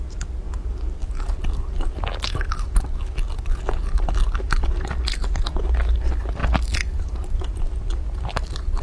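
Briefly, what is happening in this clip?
Close-miked biting and chewing of flaky egg yolk puff pastry, many short crisp crackles of the layered crust breaking at irregular intervals.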